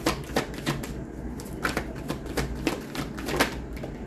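A deck of oracle cards shuffled by hand: a run of soft, irregular card flicks and slaps, several a second.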